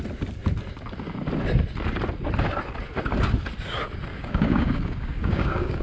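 Specialized Enduro full-suspension mountain bike descending a loamy dirt trail: knobby tyres rolling over the dirt under a steady low rumble, with frequent rattles and knocks from the chain and frame over the bumps.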